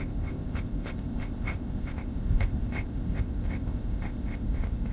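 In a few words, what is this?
nail scraper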